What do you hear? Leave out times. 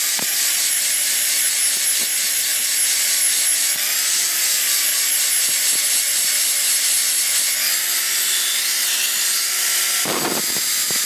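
Electric angle grinder running and grinding the edge of a steel blade: a steady motor whine under the hiss of the disc on the steel.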